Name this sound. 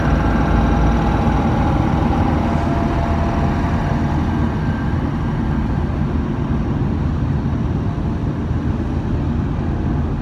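bus engine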